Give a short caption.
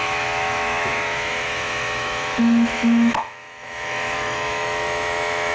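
Electric hair clippers buzzing steadily, their pitch wavering as they cut through hair.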